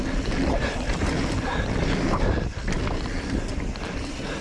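Wind rushing over the microphone of a mountain bike riding fast down a dirt trail, with tyre noise and a few small knocks and rattles from the bike.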